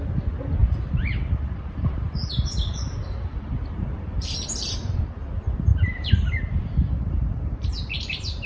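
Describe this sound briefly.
Wild birds chirping in the trees.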